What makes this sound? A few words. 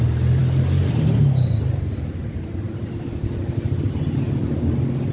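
engine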